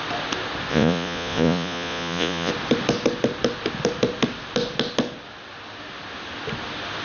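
Hands kneading and pressing a stiff ball of naan dough against a floured metal tray, the dough knocking on the metal: two knocks, then a fast run of about five knocks a second that stops about five seconds in.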